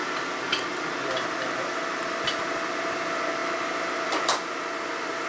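Lagun vertical milling machine running with a steady hum made of several constant tones. A few light clicks sound about half a second in, halfway through, and a second and a half before the end, as the table is worked.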